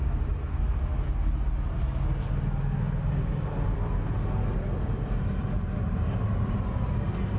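Heavy diesel truck engine idling: a steady, loud low rumble.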